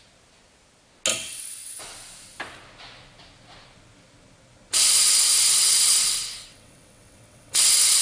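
A sharp click, then two bursts of steady, high-pitched hiss a few seconds apart. A low rumble builds under the second burst near the end.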